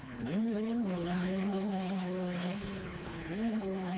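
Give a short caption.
KTM 125 SX's 125 cc two-stroke single-cylinder engine revving hard under race throttle.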